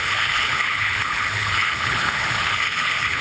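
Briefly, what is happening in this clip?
Loud, steady rush of freefall wind buffeting the microphone of a camera worn by a skydiver falling at terminal speed.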